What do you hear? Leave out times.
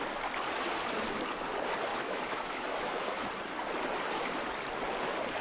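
Steady rush of river water around and against a wooden river boat's hull, dense with small splashes.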